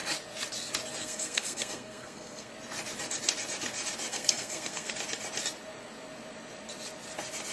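Emery paper rubbed quickly back and forth over a metal wedding band: a steady, fine rasping of abrasive on metal, made of many short strokes with the odd sharper tick. It is the hand-buffing that takes the light surface scratches out of the band.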